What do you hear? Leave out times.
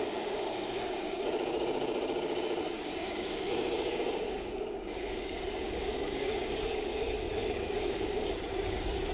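Radio-controlled scale model Panther tank driving across grass, its drive and running gear making a steady mechanical whir.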